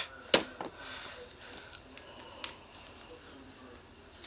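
Shrink-wrapped cardboard box being handled and turned over in the hands: one sharp tap about half a second in, then faint handling noise with a couple of light taps near the middle and end.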